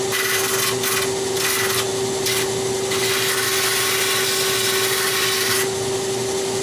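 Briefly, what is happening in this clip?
Wood being shaped on a motor-driven sanding drum: long stretches of gritty sanding as the piece is pressed against the sleeve, broken by several short gaps as it is lifted off and turned, over a steady hum.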